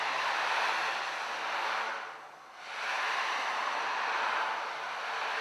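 A rushing noise that swells and fades, dropping away briefly about two seconds in before building again.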